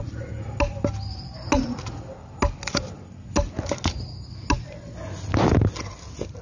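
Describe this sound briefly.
Short-handled adze chopping into the wood of a log being hollowed into a mortar.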